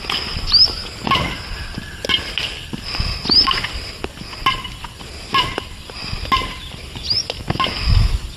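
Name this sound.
badminton racket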